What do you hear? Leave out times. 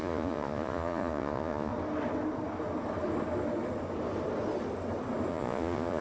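Train running, heard from inside the passenger car.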